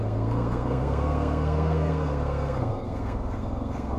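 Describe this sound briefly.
Yamaha XT600E's single-cylinder four-stroke engine pulling the motorcycle along, its revs climbing and dropping several times with the throttle.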